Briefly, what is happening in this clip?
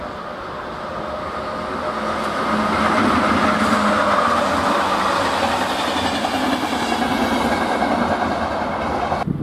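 Electric-locomotive-hauled passenger train running past on the rails, wheels clattering over the track with thin high wheel squeals.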